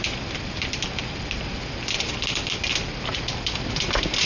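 Small plastic candy wrapper crinkling and crackling in the fingers as it is handled and opened: faint, irregular light crackles, busiest about halfway through and again near the end.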